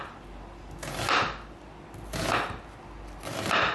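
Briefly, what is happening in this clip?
Kitchen knife cutting an onion on a wooden cutting board.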